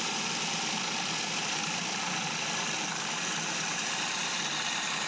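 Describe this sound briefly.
Electric food processor motor running steadily, blending dandelion-leaf pesto as olive oil is poured in through the feed tube.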